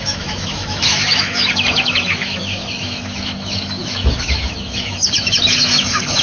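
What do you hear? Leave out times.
Weaver birds chattering.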